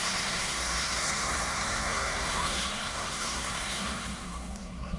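Butane soldering iron burning with an open flame: a steady gas hiss that fades away near the end.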